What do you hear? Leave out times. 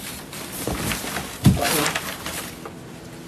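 Rustling and knocking of objects being handled off to one side.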